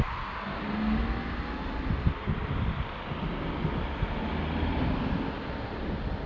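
Outdoor street noise: a steady wash of traffic, with wind rumbling in gusts on the microphone.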